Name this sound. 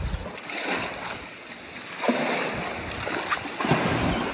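lake water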